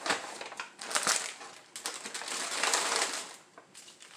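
Paper bag rustling and crinkling as hands rummage inside it and pull items out: short rustles near the start, a longer one through the middle, then quieter near the end.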